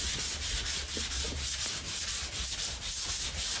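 Dry hand sanding of 2K filler primer on a car body panel with 400-grit paper on a hook-and-loop sanding block: a steady scratchy rubbing in repeated back-and-forth strokes.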